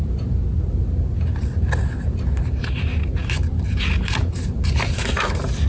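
Paper pages of a picture book being handled and turned: a run of dry rustles and small clicks starting about one and a half seconds in, over a low steady room hum.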